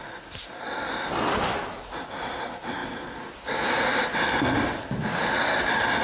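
A person breathing close to the microphone, several slow, noisy breaths in and out.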